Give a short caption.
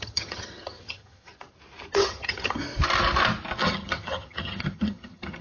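Irregular plastic clicks and knocks of a toilet flush valve being snapped back together and refitted in the cistern.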